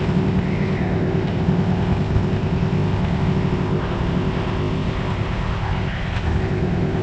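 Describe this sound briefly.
Go-kart engine heard from onboard, running hard at racing speed, its pitch rising and falling over and over as the kart accelerates out of corners and lifts off into them.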